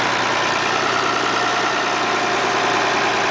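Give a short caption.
Oliver 1850 tractor engine running steadily, loud and close, while the Schwartz front loader's bucket is worked hydraulically.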